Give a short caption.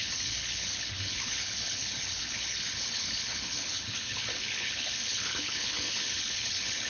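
Bathroom tap running steadily into a sink.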